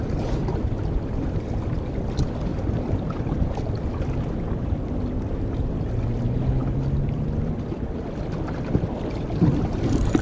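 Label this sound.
river water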